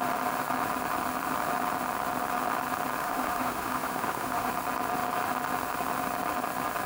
Sound effects > Other
Broken audio head crackle
Sound of a JVC BR-8600E VHS recorder's broken/misaligned audio head that outputs crackling/noise when the tape is in pause mode. Recorded via the BlackmagicDesign Decklink Studio 4K.
hiss, noise, record, dust, surface-noise, linear, crackle, head, VHS, analog